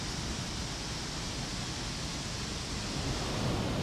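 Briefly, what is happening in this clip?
Waterfall and its rocky stream rushing.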